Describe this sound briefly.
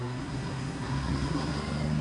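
Street traffic.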